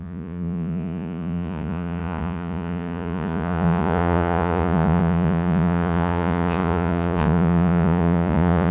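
Ford 6.7 L Power Stroke V8 turbo-diesel in a 2014 F-250, heard from inside the cab, pulling hard at full throttle from a standstill on a freshly fitted Ford Performance Garrett single turbo. The engine note climbs and grows louder, stepping twice as the automatic shifts up.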